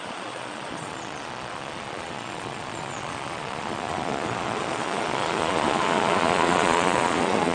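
Street traffic: a motor vehicle's tyre and engine noise growing louder from about halfway through, as it approaches and passes.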